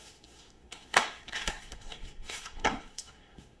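Hard plastic graded card slabs clicking and knocking as they are handled: a run of irregular sharp clicks, the loudest about a second in.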